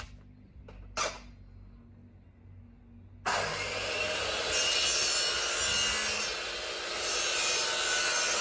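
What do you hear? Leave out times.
A few light clicks.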